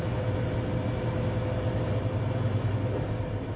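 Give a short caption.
Mercedes-Benz Citaro C2 Ü Hybrid bus's diesel engine idling steadily with the bus at a standstill, a deep hum heard inside the passenger compartment.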